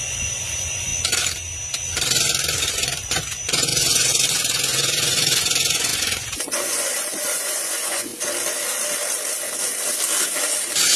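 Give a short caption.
Rikon wood lathe spinning a rough wooden log blank while a turning gouge cuts into it: a hissing, scraping cut over the motor's low hum.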